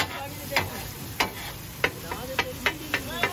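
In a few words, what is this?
spatula on griddle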